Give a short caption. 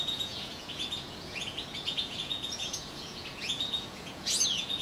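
European goldfinches twittering and singing: a continuous run of quick, high chirps and short trills.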